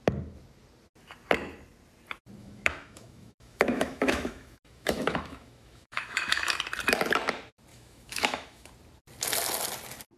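A quick succession of short kitchen handling sounds, each about a second long and cut off abruptly: sharp knocks and clatter of shellfish against a wooden board and a pot, with cracking and crunching.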